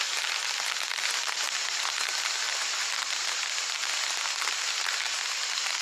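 Rain falling steadily: a dense patter of many small drops.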